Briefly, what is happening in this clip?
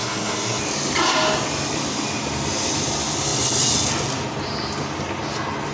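Sugar poured from a plate into a large aluminium pot of grated carrots, a soft sandy hiss as it slides in.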